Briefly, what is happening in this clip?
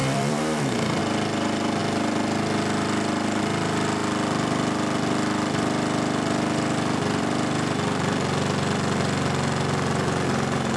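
Zenoah-built Titan 62 two-stroke gasoline engine turning the propeller of a giant-scale RC plane on a ground test run.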